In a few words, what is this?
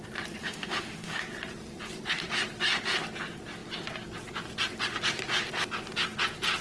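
dog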